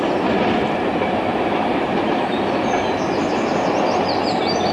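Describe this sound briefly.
Corail passenger train hauled by two BB 67400 diesel locomotives pulling away.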